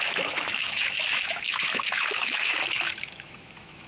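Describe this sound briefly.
A jet of water spraying up and falling back in a steady spatter onto the surface of a swimming pool.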